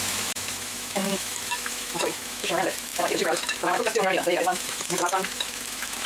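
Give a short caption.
Beer-battered barramundi and banana fritters sizzling in a shallow pan of very hot oil as spoonfuls of batter are dropped in, with metal spoons scraping batter off each other.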